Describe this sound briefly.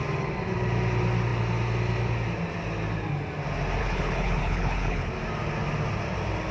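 Caterpillar 777 haul truck's diesel engine running under way, heard from inside the cab as a steady loud drone whose low note changes in steps a few times.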